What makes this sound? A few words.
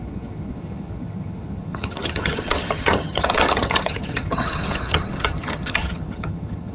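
plastic sheet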